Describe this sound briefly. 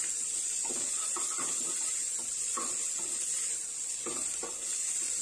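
Chopped onion, garlic and green chillies sizzling in ghee in an aluminium pressure cooker, with a wooden spatula scraping and knocking against the pot as it is stirred.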